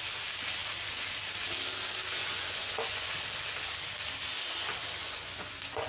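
Meat-and-vegetable skewers sizzling on a hot steel griddle plate, a steady hiss that swells briefly about four and a half seconds in. A few light clicks as the metal skewers are set down on a steel serving platter.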